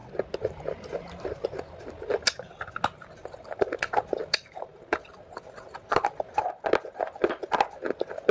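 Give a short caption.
Close-miked chewing of wet baked-clay pot pieces.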